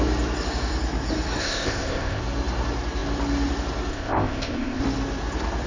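Liebherr R940 Demolition tracked excavator at work: its diesel engine runs steadily under a hydraulic whine that comes and goes, with a sharp metallic clank at the start and another about three and a half seconds in.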